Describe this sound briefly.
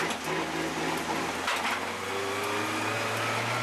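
Toyota AE86's dry-sump 4A-G four-cylinder engine running during break-in, heard from inside the car, its pitch repeatedly rising and falling as the revs change.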